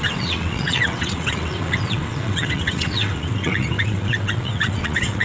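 Caged songbirds in an aviary chirping: many short, high chirps and quick sweeping calls, overlapping and irregular, over a low background hum.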